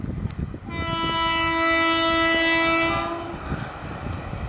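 Indian Railways WAP-4E electric locomotive's horn sounding one long steady blast, starting about a second in and lasting a little over two seconds, as the express approaches at speed.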